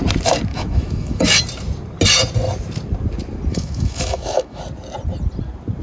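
Chef's knife chopping green onions and herbs on a wooden cutting board: irregular knocks of the blade striking the board, the loudest about two seconds in.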